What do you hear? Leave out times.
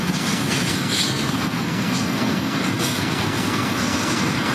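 Freight train's double-stack container cars and trailer-carrying flatcars rolling past, a loud steady rumble of steel wheels on rail, with high-pitched wheel squeal coming and going.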